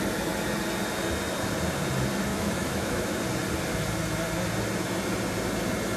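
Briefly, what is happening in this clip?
Motionmaster 5-axis CNC router running: a steady mechanical whir with several held tones.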